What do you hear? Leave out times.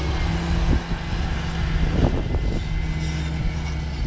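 Steady diesel engine hum as a John Deere tractor pulling a grain cart drives off across the field.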